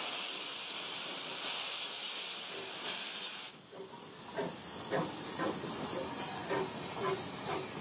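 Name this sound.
steam locomotive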